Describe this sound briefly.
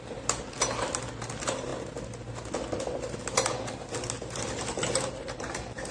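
Irregular light clicks, taps and rattles from handling a chrome mixer tap and its braided steel hoses in a cardboard box, over a steady low hum.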